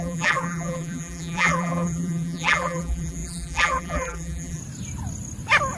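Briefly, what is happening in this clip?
Grey francolins calling.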